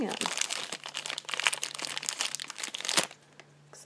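Plastic blind-bag wrapper crinkling and crackling as it is pulled open by hand and a mini vinyl figure is taken out. The crinkling stops abruptly about three seconds in.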